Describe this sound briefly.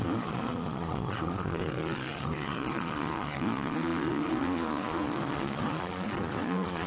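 Motocross racing ATV's engine revving and backing off again and again as it is ridden around the track.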